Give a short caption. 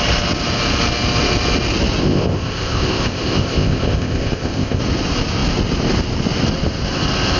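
Off-road motorcycle engine running under way on a gravel road, its note rising and falling with the throttle, under heavy wind noise on the microphone and tyre rumble.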